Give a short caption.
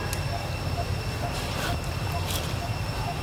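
Outdoor ambience: a steady high insect drone over a low rumble.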